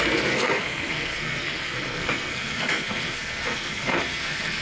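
Small electric motor of a battery-powered toy train whirring steadily, with about four short clicks, the loudest near the end.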